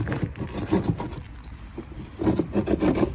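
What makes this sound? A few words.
hand saw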